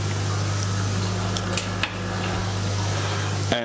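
Steady low hum of koi-pond machinery over the rush of aerated, bubbling pond water, with a few light clicks about halfway through as a small glass phosphate test vial and reagent scoop are handled.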